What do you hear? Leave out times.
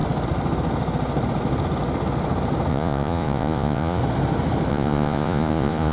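Engine of a motorised wooden fishing boat running steadily as the boat cruises past under power, a low even hum.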